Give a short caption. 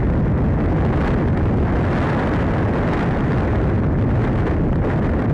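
Loud, steady rush of airflow buffeting the microphone of a camera mounted on a flying RC glider, its hiss brightening and dulling at times.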